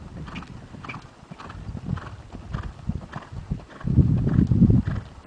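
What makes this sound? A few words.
horse hooves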